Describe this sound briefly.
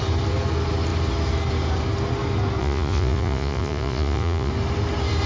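A Plasser & Theurer 08-32 U ballast tamping machine working along new track. Its diesel engine runs with a steady low rumble and a constant hum.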